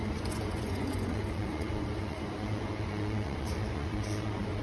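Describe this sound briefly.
Lovebirds giving short chirps and squawks over a steady low hum.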